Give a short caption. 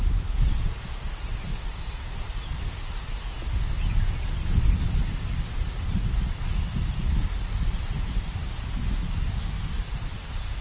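Field ambience: a steady high-pitched insect chorus over a low, uneven rumble of wind.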